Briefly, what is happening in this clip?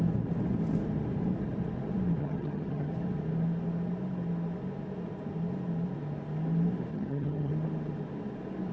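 Car driving slowly, heard from inside the cabin: a steady low rumble of the engine and tyres on a paving-stone street.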